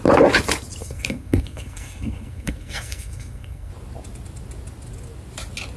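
Glossy paper album contents being handled: a short rustle and slide of pages and cards near the start, then scattered light clicks and taps as the cards are picked up and moved.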